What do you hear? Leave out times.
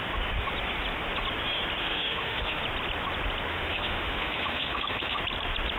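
Wood duck ducklings peeping faintly.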